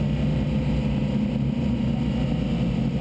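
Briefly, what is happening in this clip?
Vintage race car's engine heard loud from inside the cockpit while racing: fairly steady at high revs for most of the time.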